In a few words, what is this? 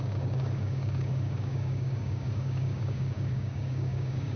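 machinery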